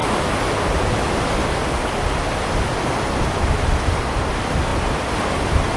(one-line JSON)
{"title": "興海漁港, 滿州鄉 Manzhou Township - On Haiti", "date": "2018-04-23 09:03:00", "description": "On Haiti, birds sound, wind, the sea washes the shore\nZoom H2n MS+XY", "latitude": "21.98", "longitude": "120.84", "altitude": "5", "timezone": "Asia/Taipei"}